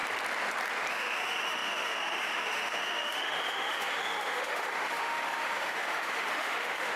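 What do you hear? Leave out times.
Audience in a concert hall applauding steadily and at length.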